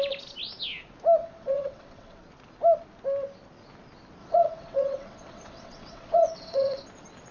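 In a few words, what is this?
cuckoo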